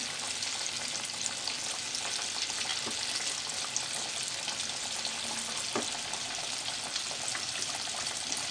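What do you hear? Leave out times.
Breaded pork cutlet (tonkatsu) deep-frying in hot oil: a steady, dense sizzle full of fine crackles, with a few sharper pops now and then.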